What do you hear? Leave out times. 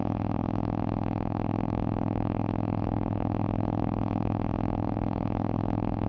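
Harley-Davidson Forty-Eight's air-cooled 1200 cc V-twin running through a Vance & Hines exhaust, holding a steady, even note.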